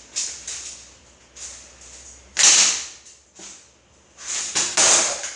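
Cheap plastic box fan being slammed onto a concrete floor: a few hard crashes, the loudest about two and a half seconds in and another near the end, with lighter knocks early on.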